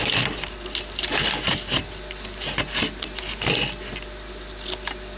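Handling noise close to the microphone: a quick run of clicks, taps and rustles, loudest just before four seconds in, then a few faint clicks over a steady low background.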